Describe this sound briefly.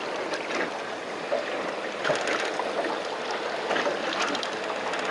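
On the deck of a fishing boat: a steady wash of water and wind, broken by scattered light knocks and clicks.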